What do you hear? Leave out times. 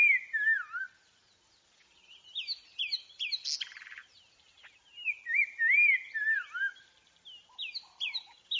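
Songbirds singing.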